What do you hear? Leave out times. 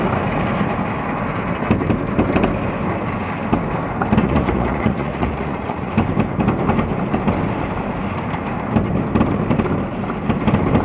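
Many fireworks and firecrackers going off at once across the city: a constant crackle packed with sharp bangs, with no gaps.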